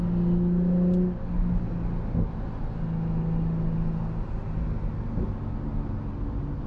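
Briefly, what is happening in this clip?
Nissan 350Z's V6 engine heard from inside the cabin while driving, with road and tyre noise underneath.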